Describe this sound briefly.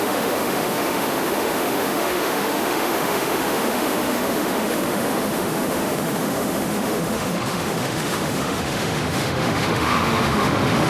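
Drift cars running hard, engine and tyre noise blending into a steady rushing sound.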